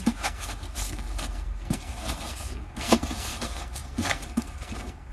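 Cardboard box flaps being pressed and folded down by hand: a scatter of short creaks, rustles and soft knocks, roughly one a second.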